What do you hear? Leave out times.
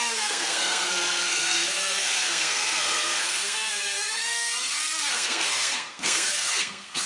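Hand-held cutoff wheel slicing through the sheet-steel fender of a 1953 Chevy pickup: a high whine that dips and rises in pitch as the disc bites into the metal.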